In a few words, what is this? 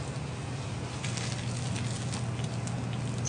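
sizzling egg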